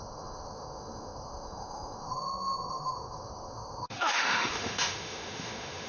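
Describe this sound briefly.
Steady background hiss with faint high steady tones.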